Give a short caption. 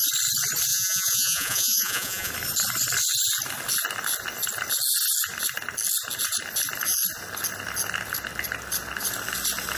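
Satelec piezoelectric ultrasonic dental handpiece with a diamond-coated Perfect Margin tip, finishing crown preparation margins on the teeth. A steady high whine runs under hissing and rattling that come and go in short bursts.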